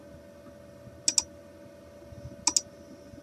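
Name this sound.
computer mouse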